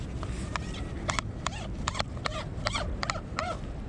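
Telescopic landing-net pole and frame being handled and collapsed: a quick run of sharp clicks and clacks, with a few short squeaks mixed in and a low wind rumble underneath.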